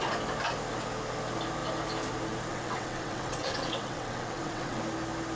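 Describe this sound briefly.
Light kitchen clatter over a steady room hum.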